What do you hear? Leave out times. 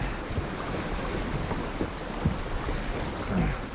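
Fast river current rushing and churning through a rapid, close to a kayak's hull, with wind buffeting the microphone and a few brief gurgles of water.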